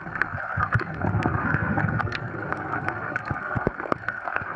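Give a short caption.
Underwater sound heard through a camera housing.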